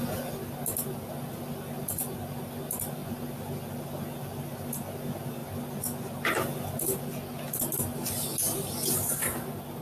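Scattered sharp clicks of a computer mouse and keyboard in use, a few spaced out at first, then coming faster and louder in the second half with one heavier knock. A faint steady low hum runs underneath.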